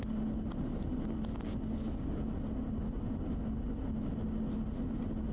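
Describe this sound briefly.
Car cabin noise with the engine running while the car is stopped: a steady low hum over an even rumble.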